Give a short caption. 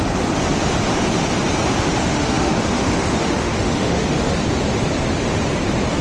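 Nakhu River in flood: a wide, muddy torrent of floodwater rushing steadily and loudly.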